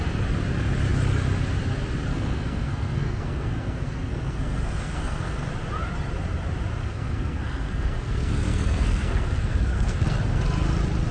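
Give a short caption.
Street traffic: cars and motorbikes running and passing, a steady loud rumble of engines and road noise with faint voices in the mix.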